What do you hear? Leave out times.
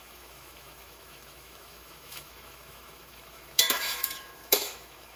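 A wok of soy-braised chicken and vegetables simmers with a steady faint hiss as glass noodles are stirred in with a wooden spoon.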